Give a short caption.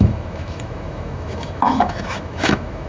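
A hard Rolex watch box handled on a wooden table: a few knocks and taps as it is moved and set down into its cardboard outer box.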